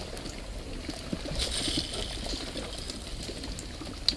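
Water lapping and trickling around a small wooden boat on a river, with a brief hiss about one and a half seconds in and a single click near the end.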